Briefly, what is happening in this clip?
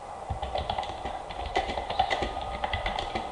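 Typing on a computer keyboard: a run of quick, irregular keystroke clicks.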